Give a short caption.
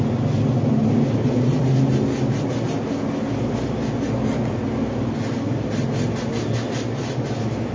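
Wax crayon scratching and rubbing on paper as a child colours, with many faint quick strokes in the later part.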